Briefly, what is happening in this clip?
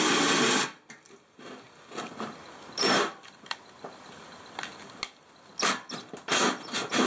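DeWalt cordless drill driving a 111 mm hole saw into the sheet-steel front guard panel in stop-start bursts.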